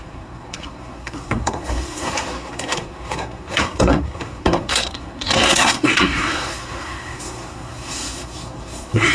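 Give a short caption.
Irregular metallic clicks, knocks and scrapes of hand tools working at a bellhousing bolt between the engine and transmission from under a Jeep, mixed with the shuffling of someone lying underneath. A few sharper knocks stand out.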